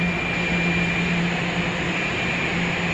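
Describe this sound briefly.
Steady machinery hum and hiss of an empty underground subway station, with a thin high whine over a low hum.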